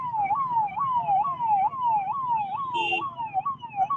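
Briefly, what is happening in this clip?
Police vehicle siren sounding a fast yelp.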